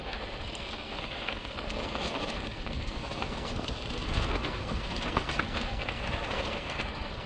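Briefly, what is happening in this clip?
Hardtail mountain bike rolling down a dry, rough dirt trail: a steady crunch and rattle of tyres over loose ground with scattered sharp ticks, under wind rumble on the camera microphone.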